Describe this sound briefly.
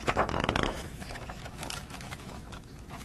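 A hardcover picture book's page being turned.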